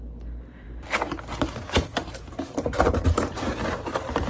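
A cardboard rice-cooker box being opened and handled: a dense run of rustling, scraping and tapping of cardboard flaps and packing, starting about half a second in after a faint low hum.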